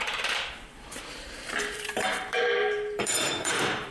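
Metal transmission parts clanking as they are handled and set down. About two seconds in, a hard knock leaves several ringing tones hanging, and near the end comes a rattling, scraping clatter of metal.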